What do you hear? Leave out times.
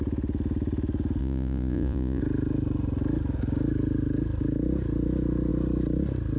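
KTM 500 enduro dirt bike's single-cylinder four-stroke engine running while the bike is ridden along a trail. It holds fairly steady.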